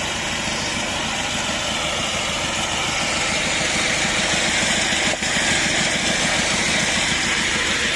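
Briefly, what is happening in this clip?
Engine of a portable horizontal bandsaw mill running steadily.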